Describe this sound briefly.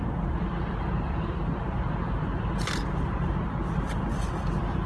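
Steady road and engine drone inside a car cruising on a highway, with a few faint, brief ticks here and there.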